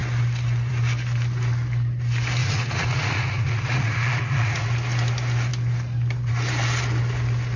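Crinkling and rustling of a large blue absorbent pad being unfolded and spread out by hand, strongest around the middle and again near the end, over a steady low hum.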